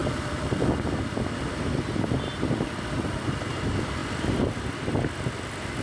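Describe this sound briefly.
Riding a motorcycle through city traffic: the engine runs under a steady, fluttering rumble of wind on the microphone.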